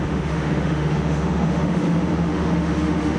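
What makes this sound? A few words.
car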